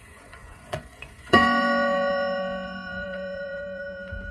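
Lindin 31-day wall clock ticking, then its hammer strikes the gong once about one and a half seconds in. The gong rings on as a steady chord of several tones, slowly fading.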